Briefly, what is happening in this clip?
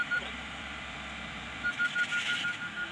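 Komatsu PC78US hydraulic excavator working, digging soil and loading it into a dump truck: a steady engine and hydraulic drone with frequent knocks and clanks from the bucket and tracks.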